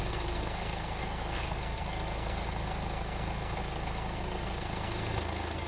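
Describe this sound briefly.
2010 Hyundai Tucson's 2.0-litre CRDi turbo-diesel four-cylinder idling steadily with the hood open.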